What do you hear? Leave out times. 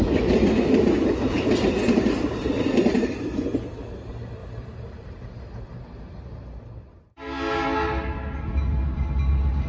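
Diesel locomotive horn blowing for a grade crossing.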